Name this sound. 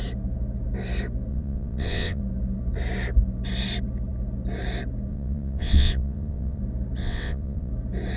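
barn owl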